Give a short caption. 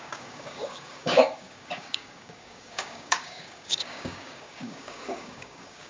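A baby crawling up carpeted stairs: scattered soft taps and small short vocal sounds.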